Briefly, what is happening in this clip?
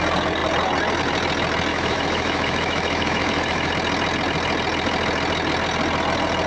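Caterpillar 966H wheel loader's diesel engine running steadily at an even speed, with no surging up and down: the erratic acceleration, traced to the engine ECM, is cured with the replacement ECM fitted.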